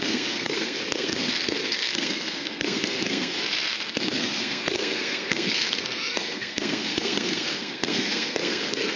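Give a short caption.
Aerial fireworks display: many shells bursting and popping in rapid succession, without a break.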